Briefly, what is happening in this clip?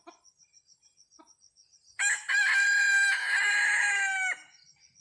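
Red junglefowl roosters crowing.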